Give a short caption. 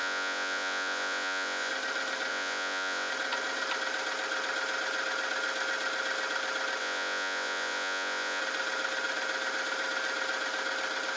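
Oil film strength tester running under load: its electric motor turns a ring through the engine oil against a weighted test sample, giving a constant mechanical hum with a steady whine and no change in speed.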